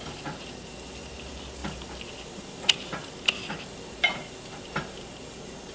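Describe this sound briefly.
Cumin seeds spooned from a glass jar into hot oil in a non-stick frying pan: scattered clinks and taps of a spoon against the jar and pan over a faint sizzle.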